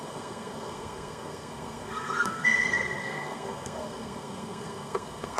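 A cricket bat strikes the ball once near the end, a single sharp crack. Earlier there is a short high whistle about two seconds in, over faint outdoor background noise.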